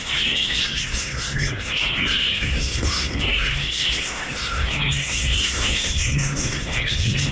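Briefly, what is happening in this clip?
A colony of budgerigars chirping and chattering: many quick, overlapping chirps that go on without a break.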